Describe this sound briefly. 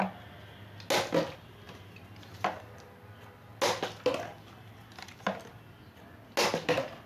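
A partly filled plastic water bottle being flipped again and again onto a Rubik's cube on a cube mat, each landing a sharp knock or clatter of bottle against cube and mat.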